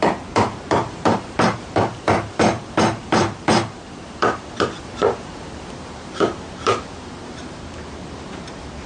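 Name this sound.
mallet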